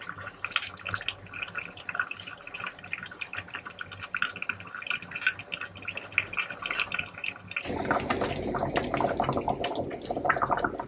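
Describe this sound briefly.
Thin, flour-thickened chicken-broth gravy bubbling at a boil in a pan, with many small irregular pops.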